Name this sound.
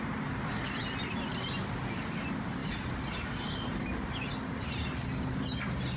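cat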